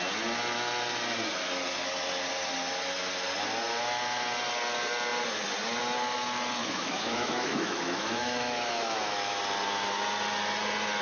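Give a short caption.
Small two-stroke gasoline engine of a quarter-scale RC truck running hard, its pitch rising and falling again and again as the throttle is opened and closed.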